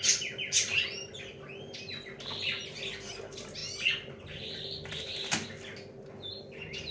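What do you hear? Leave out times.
Many small birds chirping and twittering busily and without pause, over a steady low hum.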